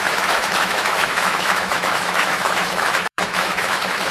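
Audience applauding, fairly faint, over a low steady hum; the sound cuts out for an instant about three and a half seconds in.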